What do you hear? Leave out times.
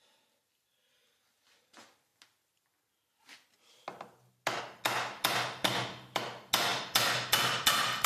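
Hammer strikes on the housing of a T5 manual transmission, knocking it loose.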